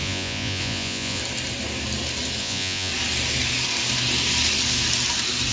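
Kato N-scale D51 steam locomotive and its passenger coaches rolling past on model track: a hiss of metal wheels on the rails and the motor's whir that swells as the train draws close, loudest about four and a half seconds in, over a steady low hum.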